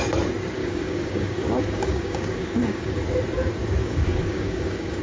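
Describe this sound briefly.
A block of cheese grated on a metal four-sided box grater, a soft repeated scraping.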